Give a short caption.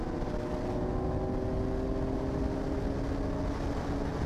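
Kawasaki Ninja 1000SX inline-four engine pulling hard at very high speed, its note climbing slowly in long stretches, under a heavy rush of wind on the helmet-mounted microphone.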